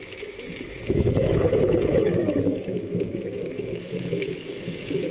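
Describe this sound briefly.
Scuba diver's regulator breathing heard underwater.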